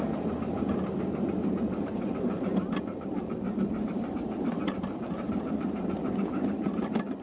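Ride-on miniature train running along the track: a steady mechanical rumble of the moving train, with a few sharp clicks.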